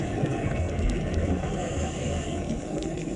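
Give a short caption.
Underwater ambience.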